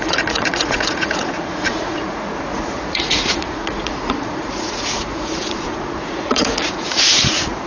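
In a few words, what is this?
sewing machine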